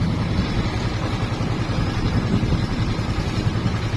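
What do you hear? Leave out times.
Motorcycle engine running steadily while riding along the road, with a fast, even pulsing beat.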